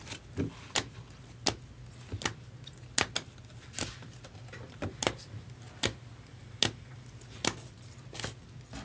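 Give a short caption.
A stack of trading cards in clear plastic holders being flipped through by hand.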